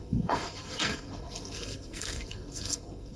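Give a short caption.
Kitchen handling sounds: three sharp clinks or knocks of dishes and utensils, with two short scraping rustles between them.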